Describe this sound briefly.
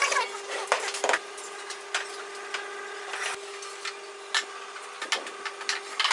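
Wooden parts of a folding chair knocking and rubbing against each other and the workbench as the frame is handled and fitted together: a run of irregular short knocks.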